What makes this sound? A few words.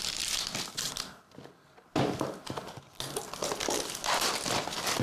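card pack wrapper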